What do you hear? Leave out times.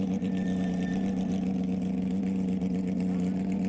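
Porsche 997 GT3 rally car's flat-six engine idling steadily.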